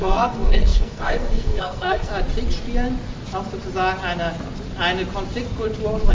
Nürnberg, CRAP 2
Friedrich von Borries opening the CRAP exhibition @ Akademie Galerie.